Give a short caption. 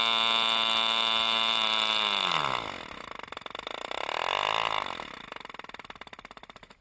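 Model airplane glow engine, a .60-size two-stroke ("Super 60") running on nitro fuel and turning a propeller, runs at steady high revs with a loud, high whine.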